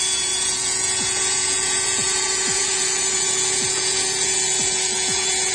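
Tornado Bergmann 12 V, 60 W handheld car vacuum cleaner running at full speed as it sucks up grit from a car floor mat. It gives a steady motor whine over a loud hiss of air rushing through the nozzle.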